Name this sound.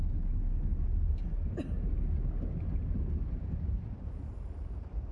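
car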